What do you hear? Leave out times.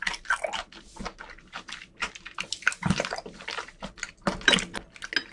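Close-miked wet chewing of raw octopus, a dense run of small wet clicks and smacks.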